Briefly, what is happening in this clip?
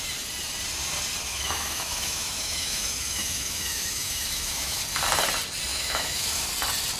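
LEGO Mindstorms NXT robot's servo motors and gear trains whirring as it drives and steers along a line, the whine wavering in pitch as the motors speed up and slow down, with a few louder stretches.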